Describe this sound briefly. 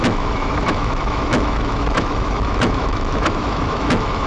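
Car driving on a snow-covered street, heard from inside the cabin: loud, steady road and engine noise.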